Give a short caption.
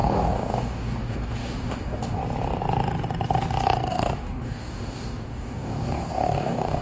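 A pug breathing noisily through its short, flat-faced airway.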